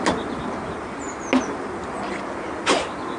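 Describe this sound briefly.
Honeybees buzzing around an open hive, with three sharp knocks as the hive boxes are handled and set back in place.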